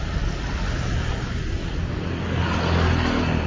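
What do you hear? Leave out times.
Road traffic: motor vehicle engines running steadily.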